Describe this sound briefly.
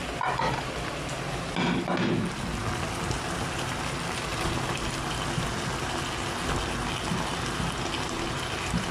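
Sausages and sliced bell peppers sizzling steadily in a frying pan.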